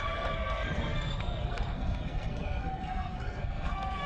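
Voices shouting and calling out across an outdoor football pitch during play, some calls long and drawn out, over a steady low rumble.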